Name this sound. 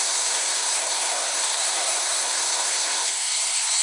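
drill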